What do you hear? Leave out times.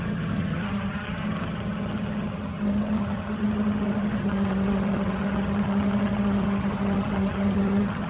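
Traxxas Aton quadcopter's brushless motors and propellers humming steadily in flight, the pitch wavering slightly as the throttle shifts.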